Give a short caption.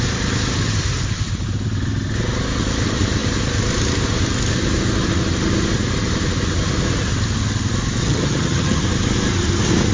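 ATV engine running steadily with a deep, even rumble.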